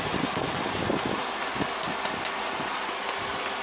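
Soft rustling and scattered small clicks of handling as a hand moves over a cat and the camera is jostled, over a steady background hiss.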